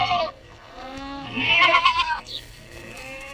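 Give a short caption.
Desi goats, adults and kids, bleating again and again, several animals calling one after another and sometimes together, over a steady low hum.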